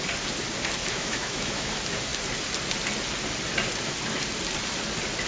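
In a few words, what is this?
rain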